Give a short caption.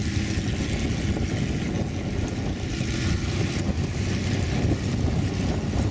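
Messerschmitt Bf 109's Daimler-Benz DB 601 inverted V12 engine running steadily with its propeller turning.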